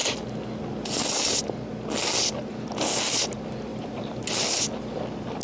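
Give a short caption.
A man slurping instant ramen noodles.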